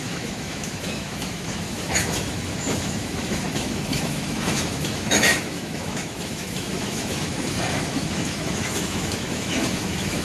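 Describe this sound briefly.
Freight train of covered hopper cars and a tank car rolling past: a steady rumble of wheels on rail with clickety-clack and sharp clicks now and then.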